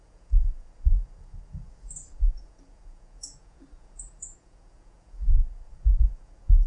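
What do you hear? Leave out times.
Computer mouse clicks and keyboard key presses, a dozen or so short sharp clicks scattered irregularly.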